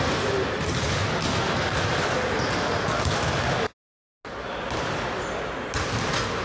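Basketballs bouncing on a hardwood gym floor, a few sharp thuds over a steady hubbub in a large echoing gym, the loudest thud just before the sound cuts out completely for about half a second midway.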